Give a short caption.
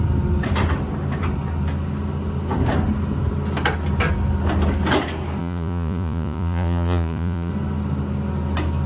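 Hitachi EX200 tracked excavator's diesel engine running steadily while the hydraulics move the boom, arm and bucket, with frequent sharp clanks and knocks from the working machine.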